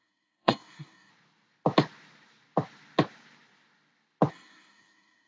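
Computer mouse button clicking sharply about seven times, several clicks in close pairs, while the mouse is used to drag an on-screen slider.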